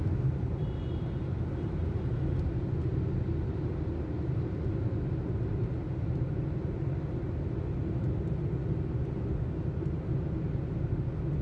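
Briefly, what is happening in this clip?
Steady low rumble of road and engine noise heard inside a moving car's cabin at expressway speed.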